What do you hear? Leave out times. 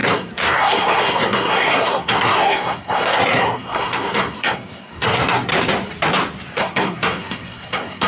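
Ladle stirring a thick, creamy carbonara sauce in a metal pot, knocking and scraping against the pot in quick, regular strokes; the sauce is kept on a low flame so the milk does not curdle, not yet boiling.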